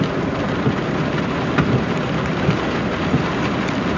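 Heavy rain pouring steadily onto floodwater, a dense even hiss with a low rumble underneath.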